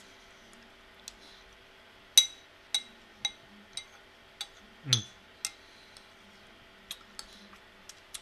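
A metal spoon clicking and scraping in a bowl while ice cream is eaten, with wet mouth smacks in between. The clicks are scattered and irregular, the sharpest about two and a half seconds in. A little past halfway a louder click comes with a short falling low sound.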